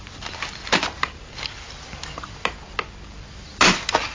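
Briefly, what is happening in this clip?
Scattered sharp cracks and knocks.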